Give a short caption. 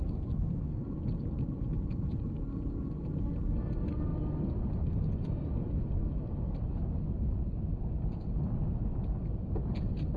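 Steady low rumble of wind and rolling noise on the microphone of an action camera travelling along a paved trail, with scattered light clicks.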